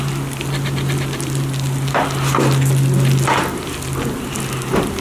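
Hands rolling minced meat and beef up in caul fat on a wooden board: a few short wet smacks and squelches over a light hiss, with a steady low hum underneath.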